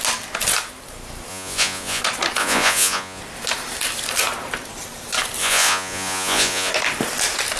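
Pet rabbit biting and tearing a strip of paper held out by hand: irregular crisp rips and crinkles, a few quick clicks at a time with short pauses between.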